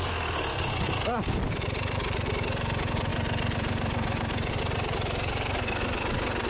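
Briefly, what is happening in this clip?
Enduro motorcycle engine revved in repeated bursts, its pitch climbing and falling again and again, as the bike is wrestled up a steep slope. Several sharp knocks come in between the revs.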